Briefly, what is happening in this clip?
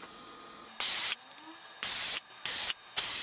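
Vacuum desoldering gun sucking solder off circuit-board joints.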